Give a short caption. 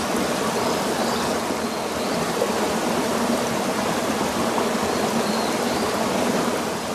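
A rocky stream running steadily, a constant rush of water.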